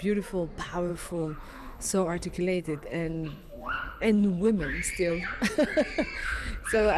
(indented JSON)
{
  "title": "City Library, Hamm, Germany - Learning together as artists in Africa… and now here in Germany…",
  "date": "2014-06-16 16:23:00",
  "description": "Carole talks about her encounter with African women artists in South Africa, Kenya, Zambia, Zimbabwe… learning from each other and from history. She adds the story, of how they got to be at the Children’s Theatre Festival in Hamm now and her fist encounters with young audiences here…\nCarole’s entire footage interview is archived here:",
  "latitude": "51.68",
  "longitude": "7.81",
  "altitude": "66",
  "timezone": "Europe/Berlin"
}